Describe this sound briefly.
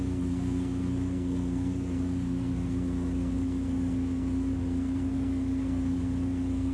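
Personal watercraft (jet ski) engine running steadily under way, with water rushing past the hull.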